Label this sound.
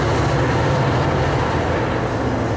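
freight train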